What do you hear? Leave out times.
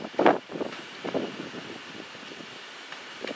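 Class 390 Pendolino electric multiple unit coming in slowly over the points, a steady low rumble with a faint hum.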